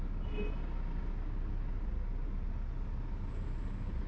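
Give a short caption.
Steady street traffic noise: vehicle engines running, with a continuous low rumble.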